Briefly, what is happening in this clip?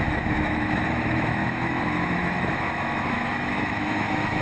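SK modified race car's small-block V8 running hard at racing speed, heard up close from a camera mounted on the car, with steady wind noise over it.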